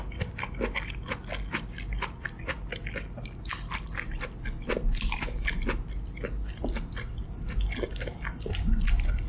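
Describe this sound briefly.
Close-miked chewing and wet mouth sounds of a person eating spaghetti in a creamy sauce, with many sharp little clicks throughout.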